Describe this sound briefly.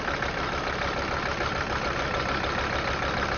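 Mercedes-Benz OM617 five-cylinder turbo diesel idling steadily, with the fuel injector line nut at one injector loosened by a wrench.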